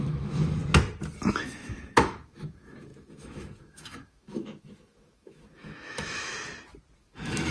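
Hands handling and turning the metal-cased Meratronik V543 bench multimeter on a table: two sharp knocks, about a second and two seconds in, then soft rubbing and sliding sounds.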